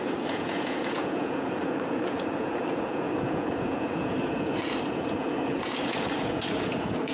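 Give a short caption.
Airsoft guns firing: scattered sharp shots over a steady background hum.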